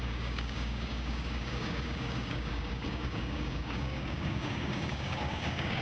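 Motor cargo boat's engine running with a steady low hum as the laden boat manoeuvres away from the quay.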